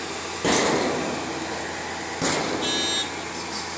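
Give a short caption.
Tipper truck's diesel engine running steadily with its body raised.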